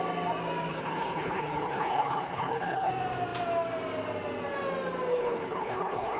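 Tokyu 2000 series train's Hitachi GTO-VVVF inverter whine, a stack of tones falling steadily in pitch as the train slows, levelling off about five and a half seconds in, over the low running noise of the car.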